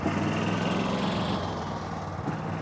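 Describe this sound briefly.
Small gasoline engine of a golf cart running steadily as it drives along, a low even hum.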